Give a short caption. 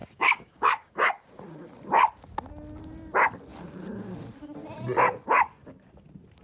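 A small sheepdog barking sharply about a dozen times in short irregular bursts as it herds Zwartbles ewes and lambs, with the sheep bleating in between.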